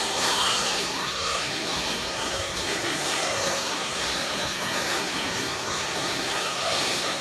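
Several 1/8-scale nitro RC race cars running laps on a dirt track, their small engines whining and rising and falling in pitch as they speed up and slow down, with a steady low hum underneath.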